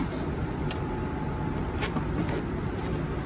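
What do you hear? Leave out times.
Steady low rumble with several sharp knocks and clatters.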